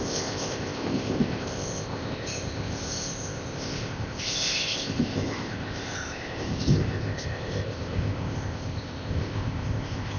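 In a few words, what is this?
freight train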